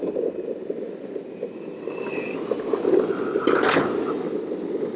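Skateboard wheels rolling over rough, bumpy pavement, a continuous gritty rattle, with a sharp clack nearly four seconds in.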